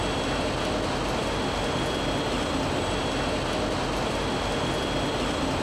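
Steady machinery noise of an electric-motor production line, an even hiss and rumble with a faint high steady whine over it.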